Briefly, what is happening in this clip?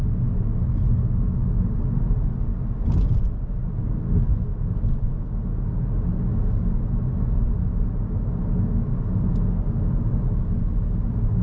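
2022 Mazda3 with its 2.0-litre four-cylinder petrol engine driving along a city road: a steady low rumble of engine and tyre noise, with a few scattered light clicks.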